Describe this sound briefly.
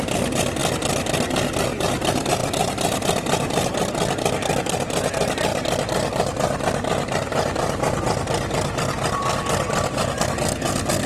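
Piston aero engine of a World War II warbird running at a steady idle on the ramp, a loud, even stream of rapid firing pulses.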